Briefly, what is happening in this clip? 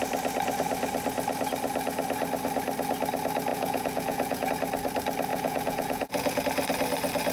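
Handmade model saddle steam engine, freshly overhauled, running at a fast, even beat.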